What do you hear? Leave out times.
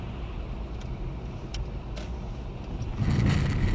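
Car driving on a road.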